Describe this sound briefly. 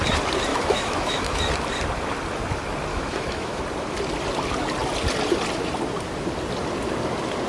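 Sea water lapping and splashing against shoreline rocks, a steady wash with many small scattered clicks.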